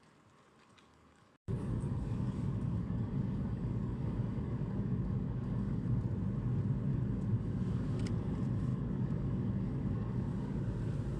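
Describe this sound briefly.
Road noise inside a moving car.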